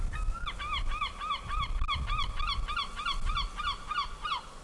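Loud, rapid string of honking calls, about four a second, each rising then falling in pitch, over a low rumble; the calls stop shortly before the end.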